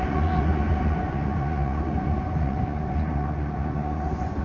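CSX mixed manifest freight train rumbling, slowly fading, with a steady ringing tone from the grade-crossing warning signals over it.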